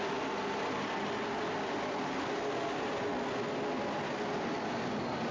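Engines of a pack of dirt-track race trucks running at racing speed, a steady dense drone with several engine tones overlapping.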